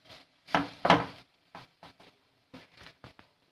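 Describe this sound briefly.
Thick palm-pancake batter sizzling in hot oil in a frying pan.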